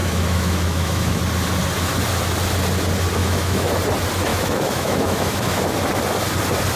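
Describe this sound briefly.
Motorboat engine running steadily under way towing a tube, with the wake churning and wind buffeting the microphone.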